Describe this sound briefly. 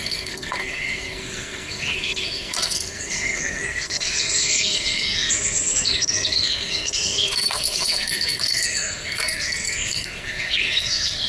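Songbirds singing and chirping in a dense, overlapping chorus.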